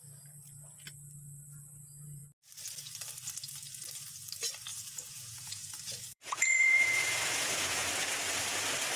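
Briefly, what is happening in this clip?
A few faint clicks from scissors working on the fish.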